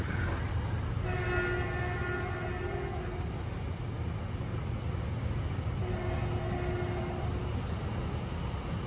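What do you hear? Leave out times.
Double-stack container freight train rolling past with a steady low rumble.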